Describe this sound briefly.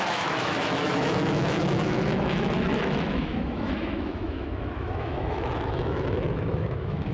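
Mirage 2000 fighter jet's single turbofan engine roaring through two close passes.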